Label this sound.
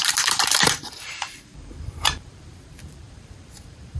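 plastic bag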